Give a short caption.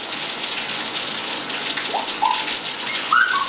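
Steady rain falling on a concrete driveway, an even hiss of drops.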